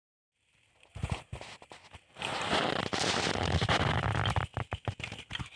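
Charcoal grill with chicken cooking over glowing coals: sharp crackling pops from the fat on the coals, starting about half a second in. In the middle there is a louder, denser stretch of sizzle, and a quick run of sharp pops near the end.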